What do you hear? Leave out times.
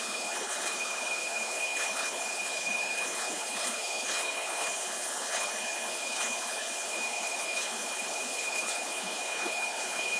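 Bissell wet-extraction upholstery cleaner running steadily, sucking dirty water out of velvet sofa cushions, with a steady high whine from its motor.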